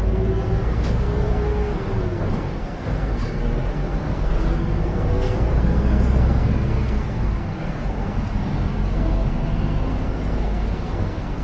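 Isuzu Erga city bus running, heard from inside the passenger cabin: a steady low engine rumble with a whine that rises in pitch and drops off about two seconds in, then rises and drops again about six and a half seconds in, as the bus pulls away and gathers speed.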